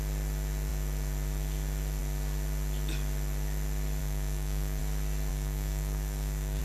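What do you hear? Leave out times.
Steady electrical mains hum, a constant low buzz with its overtones and no voice over it.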